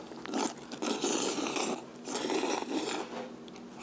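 Slurping of hand-pulled jajangmyeon noodles: a few long, hissy slurps with short breaks between them, with some chewing.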